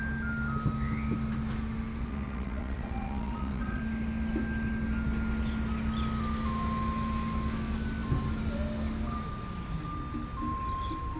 蘇澳鎮港邊里, Yilan County - Small village
In the square, Funeral, Hot weather, Traffic Sound, Birdsong sound, Small village, Garbage Truck